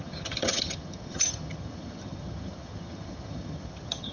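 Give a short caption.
Small glass bottles and caps being handled.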